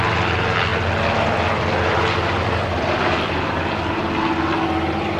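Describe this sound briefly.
Vintage propeller biplane flying past, its piston engine and propeller droning.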